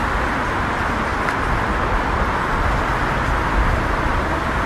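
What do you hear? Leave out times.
City street traffic.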